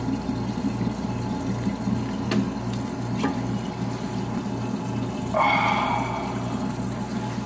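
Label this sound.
water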